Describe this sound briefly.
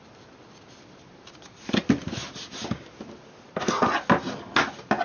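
Small black cardstock pieces, freshly taped together, being handled against a tabletop.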